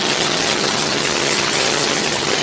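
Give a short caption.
Heavy wind rush over a microphone mounted on a Suzuki GSX-R1000 K7 superbike at speed. The bike's inline-four engine is faintly heard underneath, its pitch climbing slowly as it pulls.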